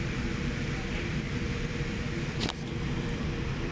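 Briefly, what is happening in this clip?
Boeing 787-8 cabin noise while taxiing: a steady low rumble from the engines at idle with a faint hum.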